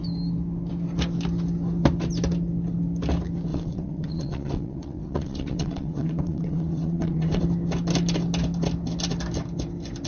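Light, irregular clicks and scratching of bolts being threaded by hand into a car's plastic splash shield, denser in the second half, over a steady low hum.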